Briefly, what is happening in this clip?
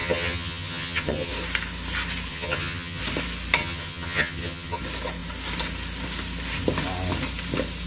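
Fried lamb pieces sizzling in hot oil with onions and spices in an aluminium pot, stirred with a wooden spatula that scrapes and knocks against the pot at irregular moments.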